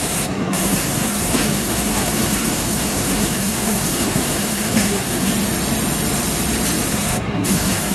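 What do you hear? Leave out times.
Laser engraving machine running while it etches a wine glass turned in a rotary chuck: a steady hiss over a low hum.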